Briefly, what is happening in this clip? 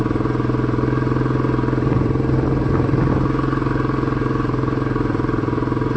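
Motorcycle engine running steadily while riding, with road and wind noise.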